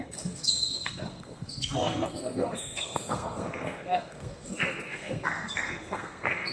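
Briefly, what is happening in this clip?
Indistinct voices in a large echoing sports hall, with sharp clicks of table tennis balls striking tables and bats scattered throughout.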